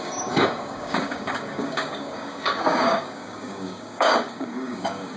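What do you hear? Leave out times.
A metal table knife spreading honey on a slice of bread, with soft scraping and sharp clicks of the knife.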